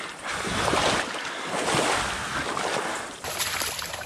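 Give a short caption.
Shallow marsh water sloshing and splashing as a dog swims close by, swelling louder a couple of times.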